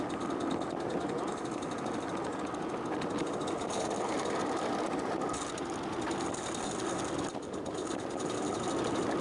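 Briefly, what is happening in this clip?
Small live-steam garden-railway locomotive (Roundhouse Elsa) running: rapid exhaust beats and steam hiss, with occasional sharp clicks.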